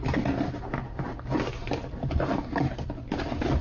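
Corrugated cardboard mailer box being handled, lifted and tipped up: a scattered run of soft taps, scrapes and rustles.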